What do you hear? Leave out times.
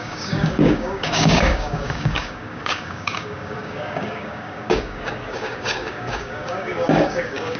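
Cardboard hobby box being opened and plastic card holders handled: scattered clicks and knocks.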